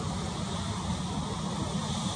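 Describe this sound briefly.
Steady rushing noise of a choppy sea.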